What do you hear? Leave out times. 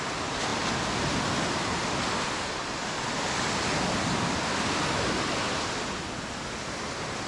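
Sea surf washing onto a beach.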